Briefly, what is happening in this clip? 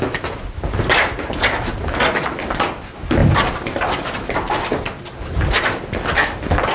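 Irregular scuffing footsteps and shoe scrapes on a hard studio floor, with a few heavier footfalls and soft arm contacts and clothing rustle, as two men step through a knife drill.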